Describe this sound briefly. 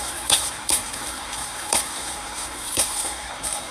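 A machete blade striking stones and gravel on a stream bank.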